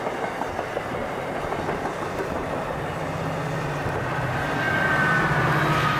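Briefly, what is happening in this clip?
MARC push-pull commuter train passing close by, wheels clattering and rumbling on the rails.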